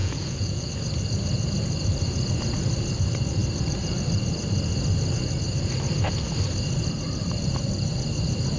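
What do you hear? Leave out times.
Insects chirping in a steady outdoor chorus, several high trills layered at different pitches.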